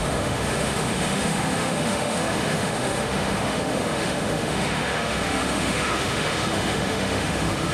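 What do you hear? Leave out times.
Helicopter running steadily, rotor noise with a high, steady whine over it.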